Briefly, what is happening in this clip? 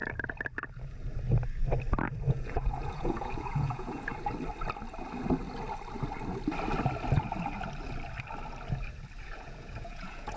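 Sea water sloshing and gurgling around a snorkeler's waterproof action camera at the surface, a continuous churning wash.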